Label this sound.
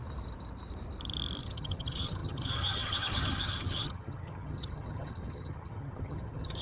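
fishing reel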